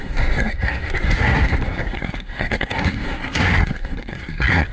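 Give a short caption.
Footsteps crunching on a gravel and dirt woodland path, with rustling and handling rumble from a body-worn action camera.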